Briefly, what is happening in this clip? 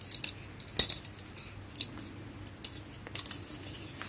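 Light, irregular clicks of a set of five metal double-pointed knitting needles tapping against each other.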